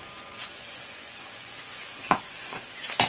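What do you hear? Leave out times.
Scattered clicks and knocks of wood and a bar clamp being handled.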